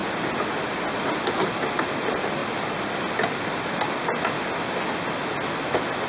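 Light, irregular clicks and taps of small metal parts as the auto-cutter mechanism of a Singer Quantum Stylist 9960 sewing machine is worked back into place in the machine's frame, over a steady hiss.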